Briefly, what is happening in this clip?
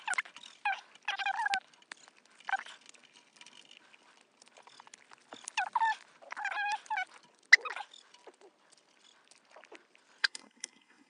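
Hoof trimmers snipping a goat's hoof: sharp clicks.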